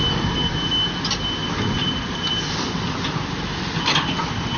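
SANY crawler excavator's diesel engine running steadily beside a fast-flowing river, with the rush of the water mixed in and a thin steady whine above. A few short sharp knocks come from the bucket working in the water, the loudest about four seconds in.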